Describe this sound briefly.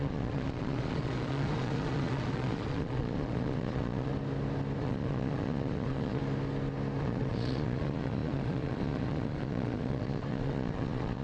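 Small aircraft engine running at a steady, unchanging pitch in flight, over a constant rush of wind.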